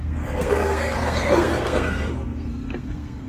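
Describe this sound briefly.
Rotary cutter blade rolling along a ruler edge and slicing through layers of quilt fabric on a cutting mat.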